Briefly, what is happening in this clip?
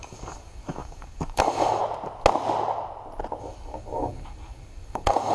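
Four handgun shots.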